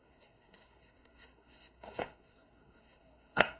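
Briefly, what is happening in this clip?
Topps Stadium Club trading cards being handled and flipped through by hand: a few short, soft card rustles and taps.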